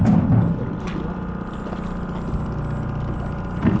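A small motor hums steadily on the fishing boat, with a quick cluster of loud thumps right at the start and one more thump near the end.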